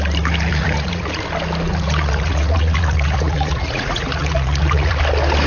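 Shallow stream water flowing and splashing over rocks, a steady rush dotted with small trickling splashes, over a steady low rumble.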